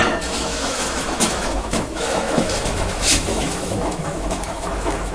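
A single sharp knock, then low, uneven scuffling and rustling noises.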